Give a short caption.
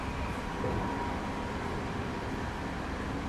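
Running noise inside a Hankyu 8000 series electric train (Toshiba GTO-VVVF) on the move: a steady rumble of wheels on rail with scattered clicks over rail joints.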